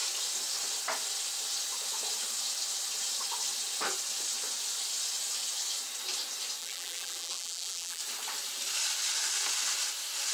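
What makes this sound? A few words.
faucet water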